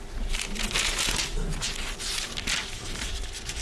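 Paper rustling as pages are handled and turned, in a series of short crinkly rustles.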